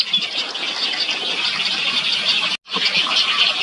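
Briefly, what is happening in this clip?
A nesting colony of great egrets and their chicks calling: a dense, rapid, high chattering and squealing of many birds at once.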